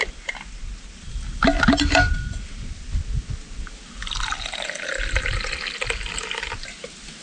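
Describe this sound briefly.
Stainless steel vacuum flask being opened.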